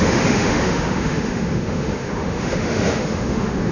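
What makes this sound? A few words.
ocean waves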